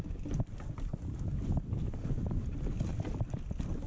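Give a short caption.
Mountain bike, a 2018 Giant Reign 2, riding fast over rough trail, with constant rattling and short knocks from the bike as it crosses rocks and roots. Heavy wind rumble on the chest-mounted GoPro's microphone runs under it.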